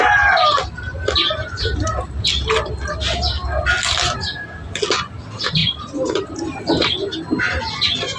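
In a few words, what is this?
rooster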